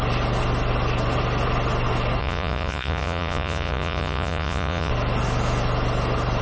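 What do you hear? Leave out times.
Steady low hum.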